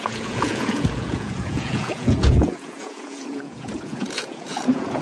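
Water churning and splashing against the side of a small boat as a hooked salmon is fought at the surface with a sea lion closing in. There is one loud, low thud about halfway through.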